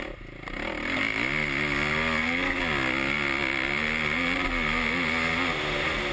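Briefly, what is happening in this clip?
Race quad's engine, heard from on board, revving hard and easing off again and again as it is ridden around a dirt motocross track, the pitch climbing and dropping with each burst of throttle.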